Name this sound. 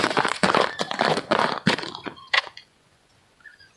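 footsteps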